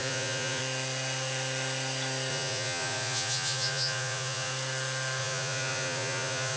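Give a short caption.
Electric orbital sander with a round pad running steadily while sanding a wooden panel patched with wood filler, a constant motor hum with the rasp of sandpaper on wood.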